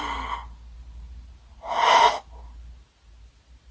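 A woman's two breathy sighs through the hands over her mouth, the second, about two seconds in, louder than the first. She is overcome with emotion and close to tears.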